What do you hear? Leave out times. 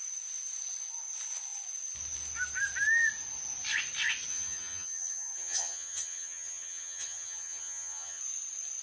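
Forest ambience: birds chirping with short rising calls over a steady high-pitched buzz.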